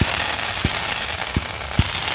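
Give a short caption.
Fireworks.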